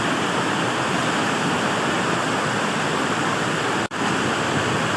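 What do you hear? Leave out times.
A tall waterfall in full flow: a steady, loud rush of falling water.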